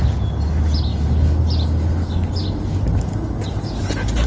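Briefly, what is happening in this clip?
Labrador whimpering.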